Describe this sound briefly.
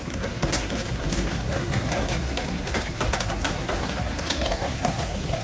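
Light drizzle falling, with many scattered raindrops ticking close by over a steady low rumble.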